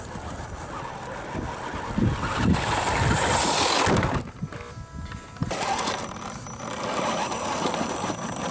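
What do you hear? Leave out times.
Dual electric motors and gear drive of a 1/10-scale RC crawler truck whirring quietly as it crawls over frozen mud, with knocks of the tires on the rough ground.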